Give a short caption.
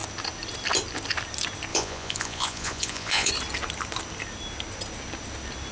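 A metal fork tapping and scraping against a plate of rice and stew in scattered sharp clicks, with quiet chewing between them.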